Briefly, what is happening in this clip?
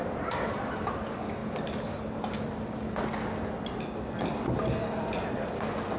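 Badminton doubles rally in a sports hall: scattered sharp clicks of racket hits on the shuttlecock and players' footwork on the court, over a steady low hum.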